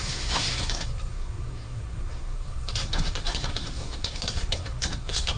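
Irregular light clicks and taps, in quick runs about three seconds in and again about five seconds in, with a brief rustle near the start, over a steady low hum.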